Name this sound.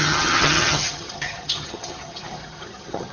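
water tap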